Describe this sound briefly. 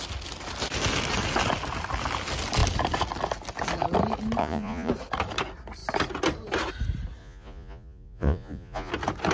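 A thin plastic shopping bag crinkling and rustling as it is handled, with sharp handling clicks. Later a steady mechanical hum whose pitch shifts in steps comes from the open Canon inkjet printer while it runs.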